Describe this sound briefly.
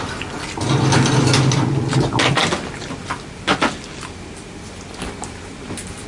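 A Kai Ken dog growling low.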